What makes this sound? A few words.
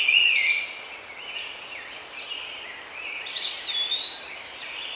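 bird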